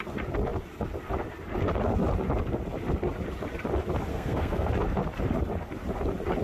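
Wind of about 30 knots buffeting the microphone aboard a sailboat under way, in uneven gusts, with the rush of water along the hull beneath it.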